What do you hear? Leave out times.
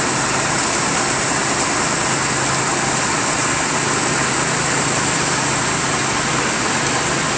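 An engine running steadily at idle, a constant low hum under an even noise, with no change throughout.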